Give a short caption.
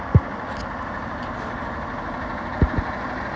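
Fire engine running as it pulls away, a steady rumble under several short, sharp thumps.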